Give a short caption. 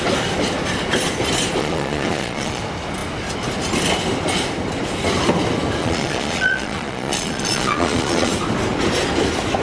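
Container flat wagons of a freight train rolling past: a steady running noise of steel wheels on the rails, with a continual run of clicks as the wheelsets pass and a few faint brief squeals.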